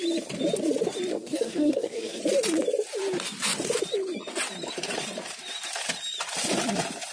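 Domestic pigeons cooing, several birds overlapping in wavering low coos that thin out toward the end, with a few light clicks.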